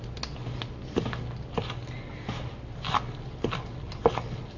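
Hands squishing and mixing wet seitan dough of vital wheat gluten in a stainless steel bowl: soft, irregular squelches and light taps against the bowl, over a faint low hum.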